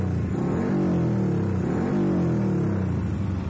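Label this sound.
motorcycle engine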